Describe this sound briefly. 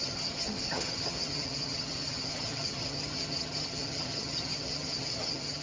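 A steady high-pitched whine over a low machine hum.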